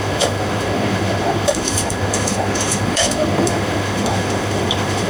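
A small metal wire whisk clicking against a glass bowl while stirring thin dosa batter: a few faint, sharp clicks over a near-silent background, the loudest a little past two and a half seconds in.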